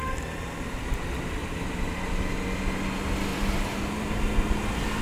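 Motorcycle running at a steady road speed, heard from the rider's seat as a rumble of engine, road and wind noise; a steady engine hum comes in about two seconds in.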